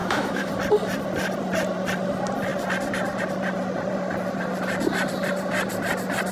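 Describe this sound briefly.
A pencil scratching and tapping faintly on paper while drawing, with a steady low hum underneath.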